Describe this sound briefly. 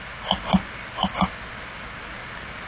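Computer mouse buttons clicking.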